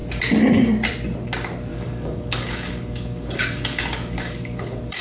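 Light clicks and taps of metal parts as a prosthetic leg's pylon is pulled out and lengthened by hand. A cluster of clicks comes about half a second in, and one much louder, brief, sharp noise comes about four and a half seconds in.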